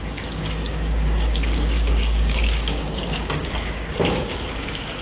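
Water pouring and splashing into a plastic mixing bowl as a fruit paste pack is mixed up, swelling for a couple of seconds and then easing off, with small crackles as it froths. A single sharp knock comes about four seconds in.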